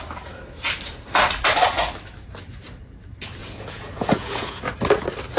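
Hands handling a circuit card in an ISA backplane. There is a sharp knock about a second in, then scattered clicks and light rattles near the end as the card is gripped and worked out of its slot.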